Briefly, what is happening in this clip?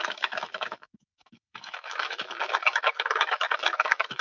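A handful of freshly painted beads rattling and rolling around inside a paper bowl as it is shaken, in three bouts of fast clicking with short pauses between them. The shaking knocks the excess wet paint off the beads.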